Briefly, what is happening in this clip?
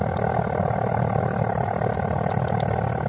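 Gas-cartridge blowtorch flame burning steadily on a low setting under a frying pan, a continuous even rushing noise that does not change.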